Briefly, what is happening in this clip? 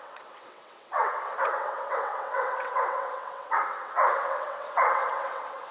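An Estonian hound giving tongue on a hare's trail: about a dozen sharp barks in uneven runs, each trailing off in echo.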